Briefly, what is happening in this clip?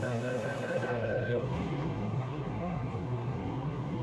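Inside an MTR Kwun Tong Line M-Train car while it runs: a steady rumble.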